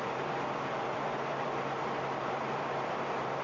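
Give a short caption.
Steady cabin noise of a Tupolev Tu-134B-3 airliner in flight: the rushing sound of its rear-mounted Soloviev D-30 turbofans and the airflow, over a constant low hum, unchanging throughout.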